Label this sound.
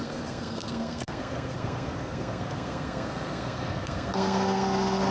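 crane engine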